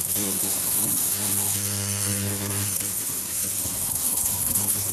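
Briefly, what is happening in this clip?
Steady electric hum of a small motor-driven circulation pump and ultrasonic equipment running on a water tank.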